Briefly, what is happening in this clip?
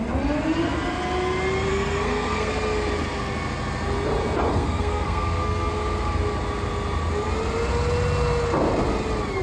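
A natural-gas roll-off truck engine idles.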